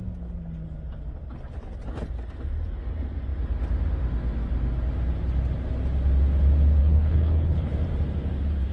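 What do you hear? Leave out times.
Volvo FH truck's diesel engine heard from inside the cab.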